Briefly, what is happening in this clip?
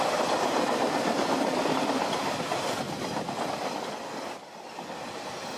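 Freight train hauled by a GE-built DXR-class diesel-electric locomotive approaching and passing at speed.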